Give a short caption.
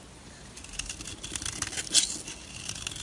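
A small knife blade scraping and shaving the surface of a bar of dry soap, in quick, irregular scraping strokes.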